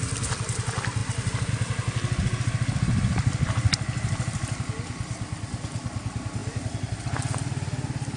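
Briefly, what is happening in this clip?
An engine running steadily with a low, fast, even pulse, with scattered short clicks and rustles over it.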